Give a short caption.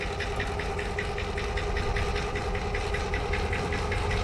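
Two coupled diesel-electric locomotives running light, their engines drumming steadily and growing louder as they come close.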